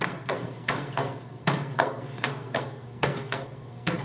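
Selection button one on a Royal 650 drink vending machine being tapped over and over, about three sharp clicks a second, stepping through the service-mode menu. A steady low hum runs underneath.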